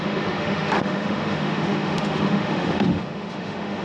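Three sharp clicks as an interior trim panel in a Daihatsu mini truck's cab is worked loose: one about a second in, a louder one at about three seconds, and one near the end, over a steady low hum.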